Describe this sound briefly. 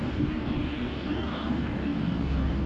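Komatsu PW98MR-6 wheeled excavator's diesel engine running steadily, heard close up in the open engine bay.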